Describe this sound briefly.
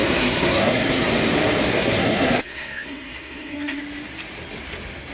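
ZSSK class 162 electric locomotive close by, its equipment running with a loud rushing noise and a high steady whine.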